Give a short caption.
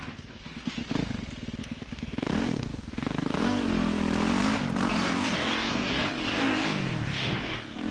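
Yamaha YZ450F dirt bike's single-cylinder four-stroke engine being ridden hard. Its note climbs under throttle and drops off several times as the rider backs off for turns, with wind rushing over the microphone.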